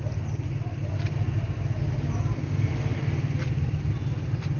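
Steady low wind rumble buffeting a phone's microphone, with faint voices in the background and a few light clicks.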